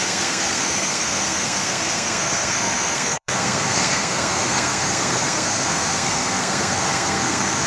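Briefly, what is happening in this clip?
Rice milling machinery running: a steady rushing noise with no rhythm.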